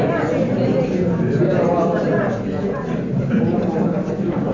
people waiting for the concert to begin